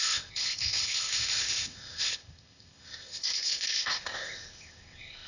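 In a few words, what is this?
spray can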